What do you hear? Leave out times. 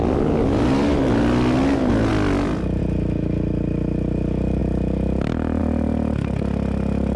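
Yamaha Raptor 700R's single-cylinder engine running hard as the quad is ridden along a dirt trail, its pitch rising and falling with the throttle.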